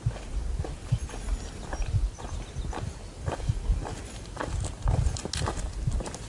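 Footsteps of a hiker in boots walking down a dirt forest trail at a steady pace, growing louder as the walker comes closer.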